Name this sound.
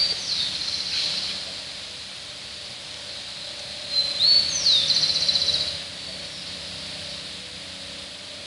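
bird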